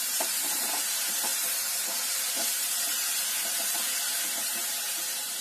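Onion-and-spice masala frying in oil in a pan with freshly added tomato purée, giving a steady sizzling hiss, with a few light scrapes of the stirring spoon.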